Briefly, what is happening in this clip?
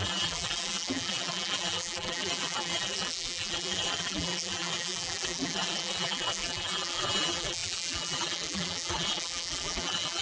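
Automatic paint brush finishing and packaging line running: a steady machine hum and whine with frequent irregular clicks and knocks from its moving parts.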